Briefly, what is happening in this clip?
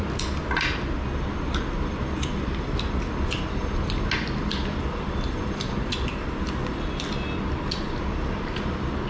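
Two people eating rice and curry with their hands: soft wet squishing and chewing, with scattered small clicks and taps of fingers and food on plates.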